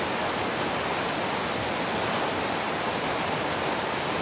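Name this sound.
stream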